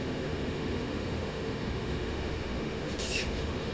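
Low steady room tone and hum from an open microphone, with one brief high-pitched squeak that falls in pitch about three seconds in.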